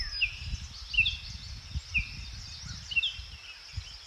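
Summer meadow ambience: a bird giving repeated short chirps, roughly one a second, over a steady high insect buzz, with a low rumble underneath.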